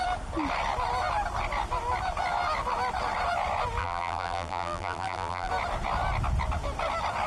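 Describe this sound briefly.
Flock of greater flamingos honking: a dense, goose-like clamour of many overlapping calls, the calling of a flock in group display.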